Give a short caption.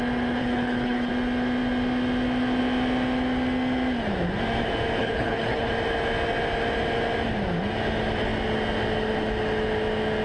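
Yamaha R1's inline-four engine running at a steady cruising speed.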